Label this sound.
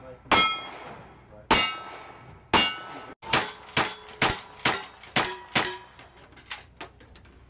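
gunshots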